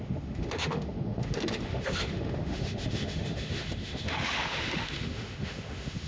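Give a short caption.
A small hooked bass splashing at the surface in three short spells as it is reeled in and swung out of the water, over steady wind rumble on the microphone.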